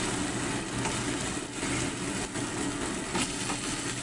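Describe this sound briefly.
Sliced shallots and garlic sizzling in hot oil in a nonstick frying pan, with a spatula stirring and scraping them across the pan now and then. This is the aromatics being sautéed until fragrant.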